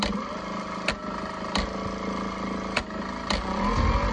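JUKI DLN-9010A-SH industrial needle-feed lockstitch sewing machine stitching through denim: a steady motor hum with sharp clicks now and then.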